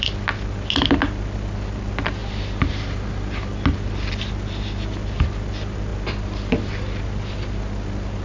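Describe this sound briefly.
Small parts of an airsoft rifle's trigger mechanism being handled: scattered light clicks and taps of plastic and metal pieces, pliers and the housing against each other and the wooden board, with a few sharper knocks among them. A steady low hum runs underneath.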